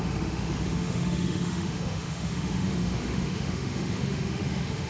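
Slow town-street traffic: car and motorcycle engines running as a steady low rumble.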